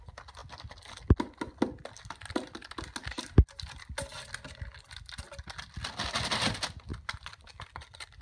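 Close-up clicking, tapping and clattering of household objects being grabbed and moved by hand, with a few sharp knocks and a short rustle in the middle.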